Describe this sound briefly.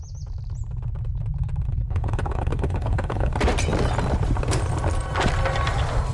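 Sparse, quiet bird chirps over faint ambience.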